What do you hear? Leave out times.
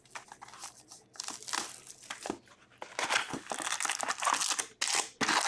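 Sealed hockey card packs being torn open by hand, the wrappers crinkling and tearing in irregular bursts.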